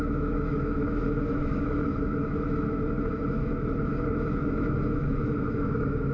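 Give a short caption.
Motorcycle engine running steadily at cruising speed, heard from a camera mounted on the bike.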